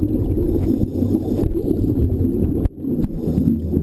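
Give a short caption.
Steady, muffled underwater noise, a low rumbling wash picked up through an underwater camera's housing on a scuba dive, with a few sharp clicks scattered through it.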